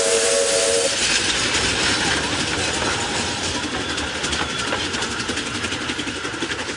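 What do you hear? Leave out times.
Narrow-gauge steam train on the move.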